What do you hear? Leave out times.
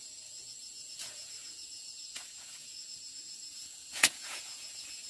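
Insects trilling steadily: one high continuous tone with a faster pulsing chirp just beneath it. A few sharp clicks and short rustles break in.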